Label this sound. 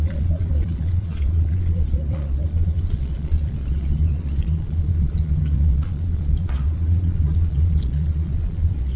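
bird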